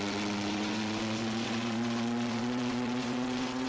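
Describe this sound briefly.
A vehicle's engine running while driving.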